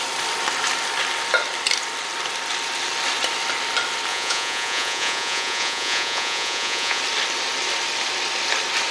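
Frying pan sizzling steadily, with scattered sharp crackles, as raw ground beef is tipped onto hot softened onions and peppers and stirred in with a spatula.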